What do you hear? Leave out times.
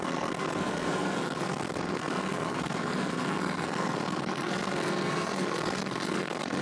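Helicopter engine and rotor noise heard inside the cabin in flight: a loud, steady drone with a constant low hum and a higher steady whine.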